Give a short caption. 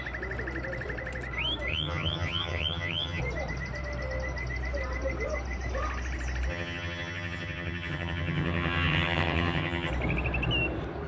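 Birds chirping.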